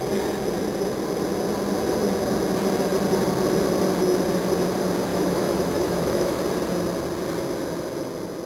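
Subway train running through a station: a steady rumble and hiss with a low hum under it, swelling in at the start and fading away near the end.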